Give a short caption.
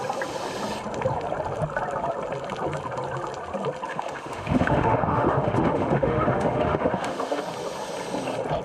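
Scuba diver breathing through a regulator underwater: a short hissing inhale.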